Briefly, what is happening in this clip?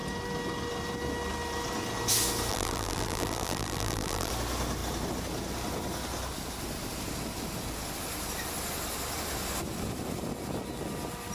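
Vintage electric work tram rolling past slowly on its rails.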